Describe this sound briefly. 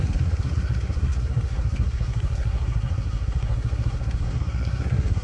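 Motorcycle engine running steadily as the bike rolls slowly along, a constant low drone that holds its pitch throughout.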